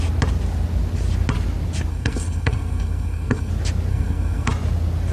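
Basketball dribbled on a hard outdoor court: about seven sharp bounces, roughly one a second and unevenly spaced.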